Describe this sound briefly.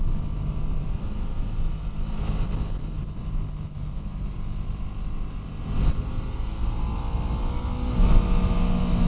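Ducati 999 V-twin engine running hard on track, heard from onboard over a steady rush of wind.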